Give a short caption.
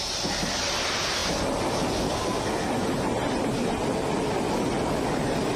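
Passenger train running past a station platform: after a quieter opening.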